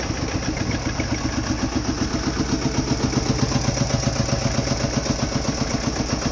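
Marshall tractor's single-cylinder two-stroke diesel engine idling with a steady, regular beat of several pulses a second.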